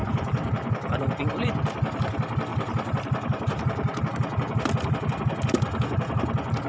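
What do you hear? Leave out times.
A small engine aboard a wooden fishing boat running steadily at a low, even pace, its rapid regular pulses unchanging throughout.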